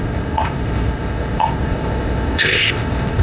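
Amazon Echo Spot taking a selfie: two short countdown beeps a second apart, then a camera shutter sound from its speaker about a second later.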